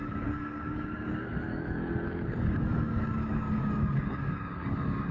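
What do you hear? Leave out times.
Race truck's engine heard from inside the cab at racing speed.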